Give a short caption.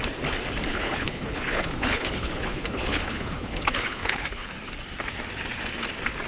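Mountain bike riding fast down a dirt singletrack: a steady rush of wind over the camera microphone with the tyres rumbling on the dirt and many sharp knocks and rattles as the bike goes over rough ground.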